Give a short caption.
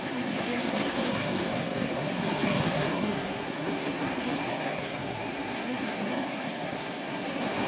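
KTT through train with double-deck coaches passing through the station at speed without stopping.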